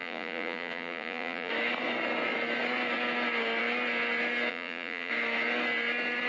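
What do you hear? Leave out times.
Snowmobile engine running under way.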